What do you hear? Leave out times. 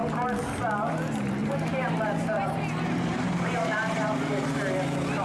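Engines of several small stock race cars running on a dirt track, their pitch rising and falling again and again as the cars throttle up and slow down, with people talking over them.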